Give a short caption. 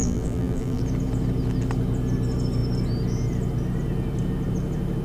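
Scattered high-pitched bird chirps and peeps.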